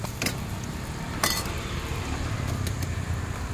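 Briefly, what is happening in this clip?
Spoon beating eggs in a small steel cup.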